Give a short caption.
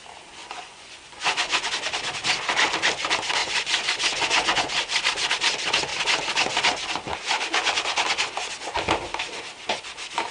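Stiff shoe brush scrubbing over a leather shoe in rapid back-and-forth strokes.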